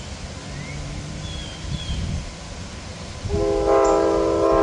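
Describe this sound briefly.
Amtrak passenger locomotive's multi-chime air horn blowing as it approaches, quilled by the engineer.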